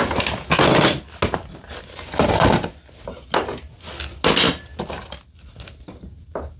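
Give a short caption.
Rustling and crinkling of small bags and pouches being picked up and moved about, with a few light knocks, in irregular bursts.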